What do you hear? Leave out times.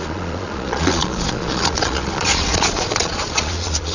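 Hands handling a cardboard phone box and its packaging: a run of light taps, scrapes and paper rustles as the paperboard insert is pulled out of the box.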